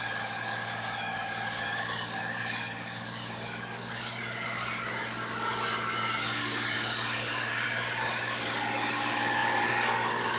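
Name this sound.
tractor engine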